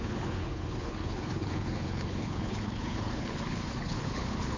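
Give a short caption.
A motor vehicle on the move in town traffic: a steady low engine hum with road noise.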